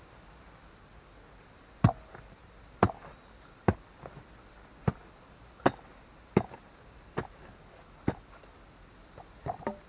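A short-handled hand hoe chopping into hard dirt, with about ten strokes roughly a second apart, the last two in quick succession.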